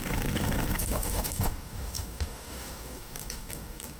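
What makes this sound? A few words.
watch bracelet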